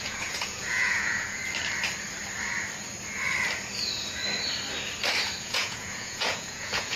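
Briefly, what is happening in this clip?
Large plastic bag crinkling as cats paw at it and push into it.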